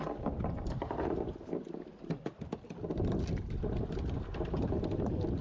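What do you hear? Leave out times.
Wind buffeting the microphone aboard a fishing boat at sea, with water moving against the hull and scattered light knocks and clicks.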